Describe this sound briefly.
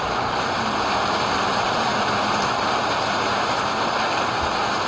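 Rain pouring down in a thunderstorm.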